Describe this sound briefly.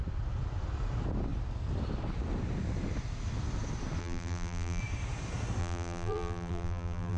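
Motorcycle engine running steadily while riding along a road.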